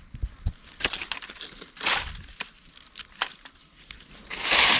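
Dry fallen leaves crackling and rustling as gloved hands pick through leaf litter and pull up a mushroom, with sharp crackles scattered through and a louder stretch of leaf rustling near the end.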